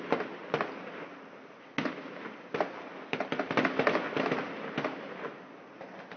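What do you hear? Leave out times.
Fireworks display.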